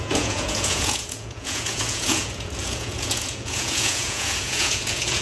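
Crinkling and rustling of a packed sari being taken out and unfolded: irregular bursts of rustle coming and going for several seconds.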